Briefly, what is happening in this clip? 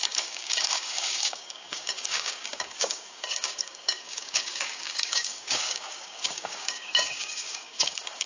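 Plastic cling wrap crinkling and crackling as it is pulled taut and pressed around the rim of a glass mixing bowl, with light clinks of the glass bowl.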